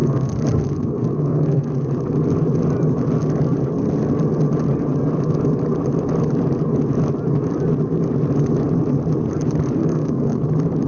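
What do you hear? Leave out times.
Subaru rally car at speed on a gravel stage, heard from inside the cabin: a steady engine and drivetrain drone with constant crackling of gravel against the underbody and wheel arches.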